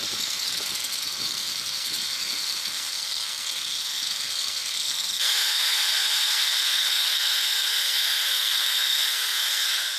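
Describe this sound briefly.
Electric drill spinning a wooden chisel handle while an abrasive is held against it, the handle turned like on a makeshift lathe: a steady motor hum with a hissing grind of wood. A short first run winds down in pitch.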